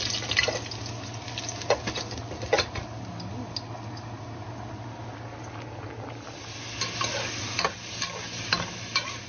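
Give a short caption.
Garlic and shrimp frying in oil in a pan, sizzling, with a spoon clicking and scraping against the pan as it stirs.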